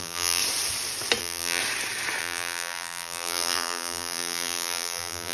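Scrambled eggs sizzling in a hot, buttered cast iron skillet while a wooden spatula stirs and pushes them around the pan, with one sharp tap about a second in.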